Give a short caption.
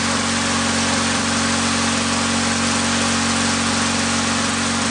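1965 Lawn-Boy model 5233's two-stroke engine running steadily after a rebuild with a new cylinder and piston.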